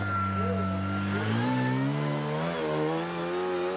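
Rock-crawling buggy's engine revving as it climbs a steep rock face: it holds a steady note, rises in pitch about one and a half seconds in, then wavers up and down as the throttle is worked, with a thin high whine above it in the first half.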